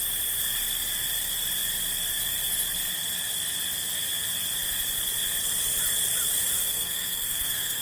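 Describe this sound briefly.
Crickets trilling in a steady, unbroken evening chorus over a high hiss.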